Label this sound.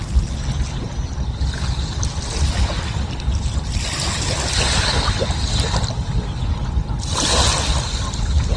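water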